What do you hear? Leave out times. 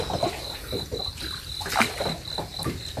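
Water splashing and trickling beside a small boat as fishing lines are handled among water hyacinth, with a few sharp knocks.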